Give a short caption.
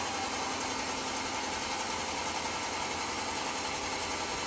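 Homemade band sawmill running steadily, the band-saw blade and its drive making a constant mechanical noise with a faint whine.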